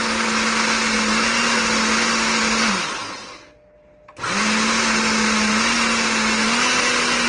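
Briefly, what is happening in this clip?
Ninja countertop blender pureeing chopped okra.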